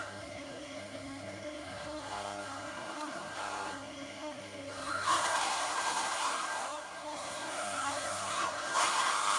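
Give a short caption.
A power tool's spinning bit in a horizontal mortising jig running steadily while it cuts a mortise into a wooden beam.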